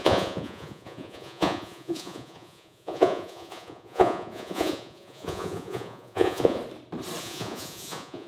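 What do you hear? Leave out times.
Cardboard shipping box being cut open with a utility knife and its flaps pulled apart: a series of irregular rips, scrapes and rustles of cardboard and packing tape.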